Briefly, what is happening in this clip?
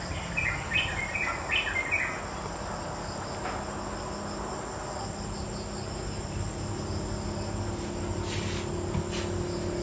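Steady, high-pitched insect chorus of crickets or similar insects droning without a break.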